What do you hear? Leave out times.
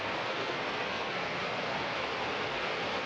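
The Kizilkobinka mountain stream rushing over rocks in small cascades: a steady, unbroken rush of water.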